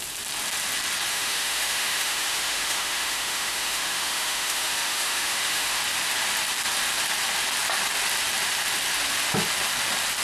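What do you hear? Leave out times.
Fried rice sizzling in a hot nonstick frying pan.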